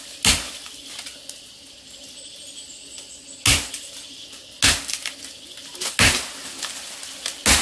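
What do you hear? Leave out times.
Chopping into wood with a blade.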